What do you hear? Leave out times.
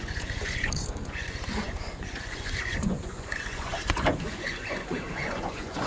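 Wind buffeting the microphone over moving water on a reef edge, a steady rumbling noise that rises and falls.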